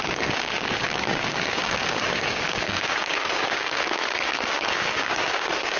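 Rain falling on a tarp overhead: a steady patter of many small drop ticks.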